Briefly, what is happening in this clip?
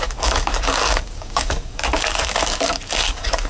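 Foil packs of 2015 Bowman Asia Edition baseball cards being torn open one after another.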